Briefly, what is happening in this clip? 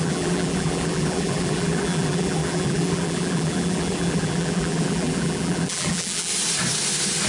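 Steam locomotive running, heard close up from a microphone mounted at its front: a steady low rumble of the engine and its wheels on the rails.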